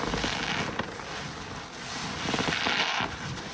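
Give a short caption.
Car wash waffle sponge full of suds squeezed and kneaded by gloved hands.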